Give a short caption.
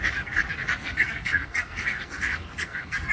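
A large flock of barnacle geese calling: a dense, continuous chorus of many short, overlapping honks.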